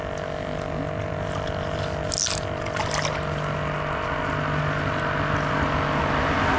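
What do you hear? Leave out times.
Water trickling and pouring, with a steady low hum underneath and a few scattered short clicks.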